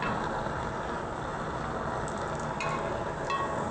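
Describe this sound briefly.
Chana dal tikkis frying in oil in a pan, a steady sizzle, with a few light clinks of a utensil against the pan.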